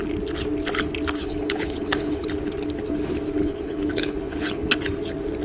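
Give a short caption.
Wild boar sow chewing as it forages with its snout to the ground.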